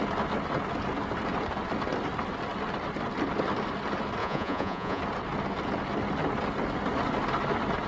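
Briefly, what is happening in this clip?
An emergency-vehicle siren in a fast yelp.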